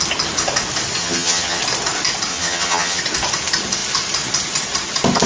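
Beaten eggs being whisked with a fork in a porcelain bowl: a quick, even clicking of the tines against the bowl.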